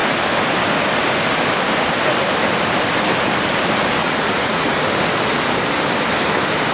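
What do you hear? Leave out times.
The Guadiana river in flood, its brown water churning through rapids.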